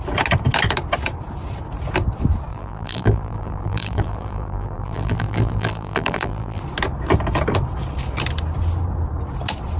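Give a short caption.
Ratchet and socket working the wheel-bearing bolts on a Volvo S60's front steering knuckle: irregular metal clicks and clinks, sometimes in quick clusters, over a low rumble.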